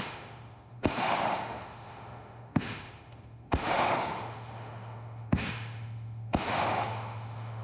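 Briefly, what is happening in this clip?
Consumer aerial fireworks firing in sequence.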